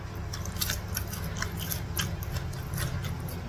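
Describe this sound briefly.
Close-miked chewing of a mouthful of raw cucumber: many small wet crunches and mouth clicks, over a steady low hum.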